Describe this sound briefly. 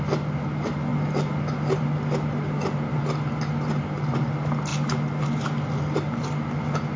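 Close-up eating sounds of food eaten by hand: chewing and crunching with many small wet mouth clicks, as leaves of Chinese cabbage with rice and fried fish are bitten and chewed.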